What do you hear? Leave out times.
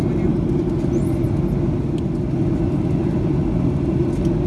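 Steady low roar of a jet airliner's cabin in flight: engine and airflow noise heard from a seat by the wing.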